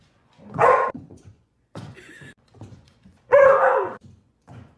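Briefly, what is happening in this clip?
A dog barking in loud bursts.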